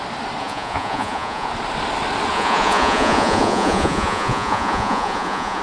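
A road vehicle passing close by: its tyre and engine noise swells to a peak about halfway through and then fades away, with a short knock near the end.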